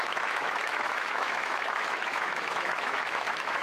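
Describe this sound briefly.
Audience applauding steadily, a sustained round of clapping at even strength throughout.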